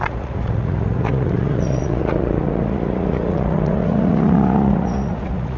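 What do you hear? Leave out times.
Road traffic: a steady rumble.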